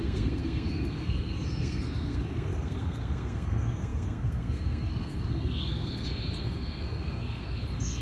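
Backyard ambience: a steady low rumble with faint bird chirps, one clearer chirp about two-thirds of the way through.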